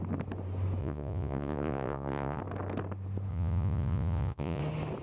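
A moving car heard from inside, with the window open: a steady low engine drone under wind rushing and buffeting on the microphone. The sound cuts out for an instant about four and a half seconds in, and the drone then comes back a little higher.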